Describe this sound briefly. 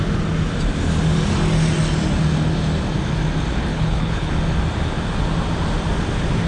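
Road traffic: cars and other motor vehicles running and passing, with a steady engine hum under a constant noise.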